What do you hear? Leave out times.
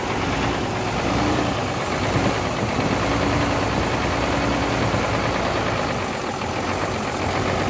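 Hino J08C inline-six diesel engine running at idle with a knock, which the mechanic traces to cylinders one and two after the engine overheated.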